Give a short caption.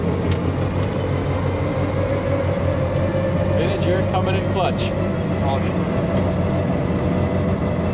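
Cab-interior sound of a 1978 Ford F-250 prerunner's 575 cubic-inch big-block V8 driving off at low speed.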